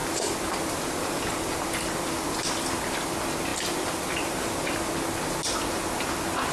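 Dwarf rabbit chewing dry food: crisp, irregular crunches about a second apart over a faint steady hum.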